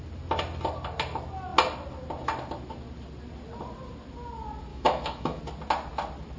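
Scattered light clicks and taps of a hand working a fitting on the sheet-metal front panel of a Hobart Stickmate LX stick welder, with a couple of faint squeaks near the middle and a low hum underneath.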